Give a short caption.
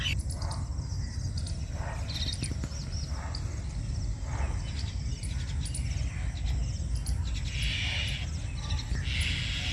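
Assorted wild birds calling and chirping over a steady low rumble.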